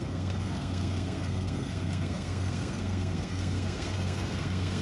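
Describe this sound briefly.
Kubota rice combine harvester at work cutting rice: a steady diesel engine drone with an even low pulse under the hiss of the cutting and threshing gear.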